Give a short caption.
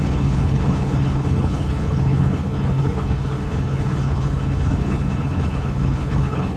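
A motor vehicle's engine running steadily: an unbroken low drone with an even hiss above it.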